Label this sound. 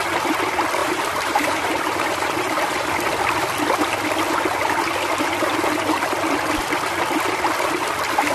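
stream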